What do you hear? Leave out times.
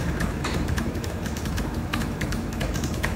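Computer keyboard typing: a faint, continuous run of irregular key clicks, over a low steady hum.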